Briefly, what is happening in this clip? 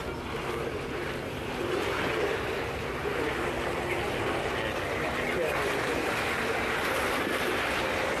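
Outdoor ambience: faint voices of people talking at a distance over a steady wash of background noise.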